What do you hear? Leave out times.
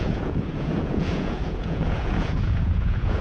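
Wind rushing over the microphone of a downhill skier, with skis scraping across hard, skied-out snow through a series of turns.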